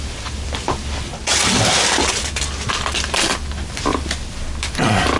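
Crinkling and rustling of something handled close to the microphone, with a louder burst of crinkling about a second in and scattered small knocks, over a faint low hum.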